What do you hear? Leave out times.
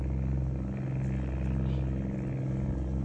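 A small engine running steadily at a constant speed: a low, even drone with a slight regular pulse.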